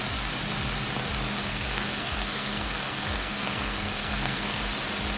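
Broccoli, garlic and onion sizzling in hot oil in a frying pan as a steady hiss. A louder sizzle cuts off suddenly a fraction of half a second in, leaving a quieter, even sizzle.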